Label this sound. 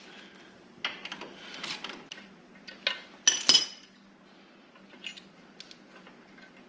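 hand tools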